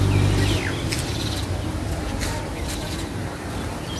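Open-air ambience with short, scattered chirps of small birds. A low steady hum underneath drops away about a second in.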